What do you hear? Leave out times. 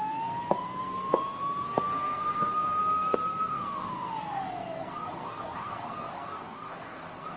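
Police siren.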